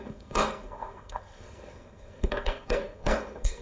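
Metal XLR network-cable plugs being pushed into the firing module's output sockets: a series of sharp clicks and knocks as the connectors seat and latch, the loudest about half a second in and just after three seconds in.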